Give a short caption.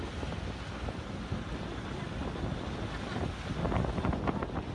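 Steady low rumbling wind noise on the microphone of a moving vehicle in rain.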